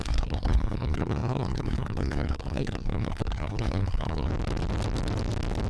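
A vehicle driving along at speed, its engine and road noise nearly covered by loud, steady wind buffeting on the microphone, with constant crackle.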